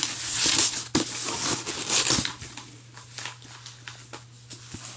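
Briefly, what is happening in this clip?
Packaging being torn open and crinkled while unboxing.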